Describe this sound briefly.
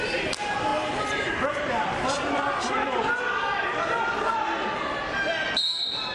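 Several voices shouting and calling out over one another in a large gym hall: spectators and coaches yelling to wrestlers on the mat. A few dull thuds are heard among them.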